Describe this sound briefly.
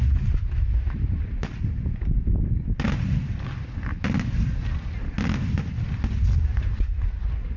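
Daytime aerial fireworks shells bursting overhead.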